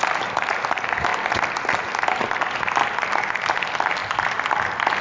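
Applause from a group of people: many hands clapping at once, with no pause.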